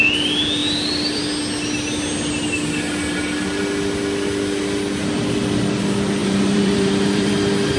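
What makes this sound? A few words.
CNC router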